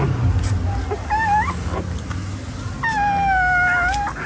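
Newborn puppies crying with high, thin squeals: a short one about one and a half seconds in, then a longer one lasting about a second, falling slightly in pitch.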